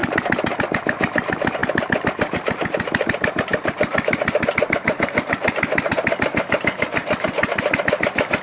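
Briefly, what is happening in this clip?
Engine-driven chaff cutter running steadily with a rapid, even beat, its flywheel blades chopping green fodder as it is fed in.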